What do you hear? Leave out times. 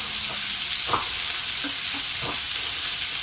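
Chopped root vegetables, onions and leeks frying in a large roasting pan: a steady sizzle with scattered small pops, slowly growing louder.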